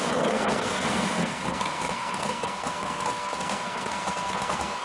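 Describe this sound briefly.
A car door shuts and a horn gives a short toot.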